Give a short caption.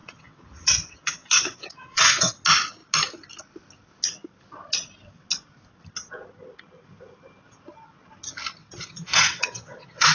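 Eating sounds: close chewing and mouth clicks, with a metal fork and spoon clinking and scraping on a plate as rice is scooped up, in irregular runs of short sharp clicks with a few brief pauses.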